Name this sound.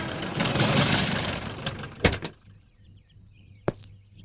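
train horn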